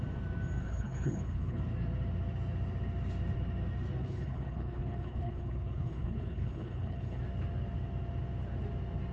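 Inside the lower deck of a DAF DB250 double-decker bus: the engine and Voith automatic gearbox running steadily, a low rumble with a steady whine over it.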